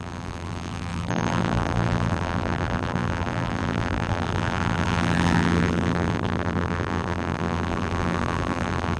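Road traffic: vehicle engines running. It comes in abruptly about a second in, and grows louder around the middle as a vehicle goes by close.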